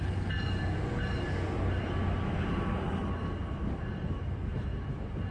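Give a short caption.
Diesel-hauled commuter train at the platform, its locomotive's engine running with a steady low drone.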